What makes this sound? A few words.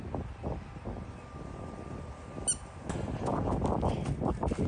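birds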